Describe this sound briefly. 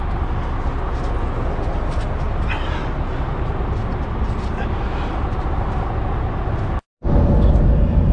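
A DAF truck's diesel engine idling steadily, a constant low rumble.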